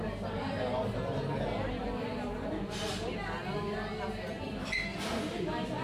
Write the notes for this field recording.
sunday lunch time, motorcycle race in the TV